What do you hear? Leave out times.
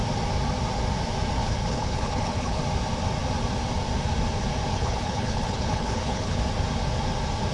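Steady mechanical drone of running workshop machinery, a low rumble with a hiss and a faint steady hum over it, holding level without a break.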